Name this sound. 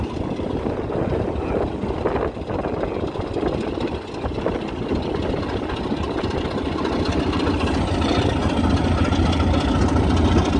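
diesel locomotive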